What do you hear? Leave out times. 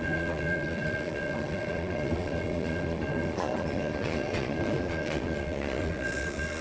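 Freight train of tank cars rolling past at a grade crossing: a steady low rumble of wheels on rail.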